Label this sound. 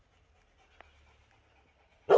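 dog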